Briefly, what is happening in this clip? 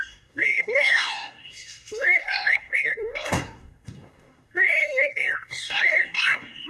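Blue Indian ringneck parakeet chattering: quick runs of short, squeaky notes that rise and fall, with brief pauses between runs.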